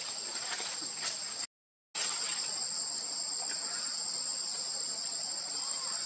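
Steady high-pitched buzzing of an insect chorus, with a thin, even whine above it. The sound cuts out for about half a second roughly two seconds in, then carries on unchanged.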